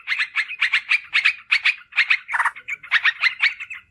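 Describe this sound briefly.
Yellow-vented bulbul (trucukan) calling in fast, dense runs of repeated notes.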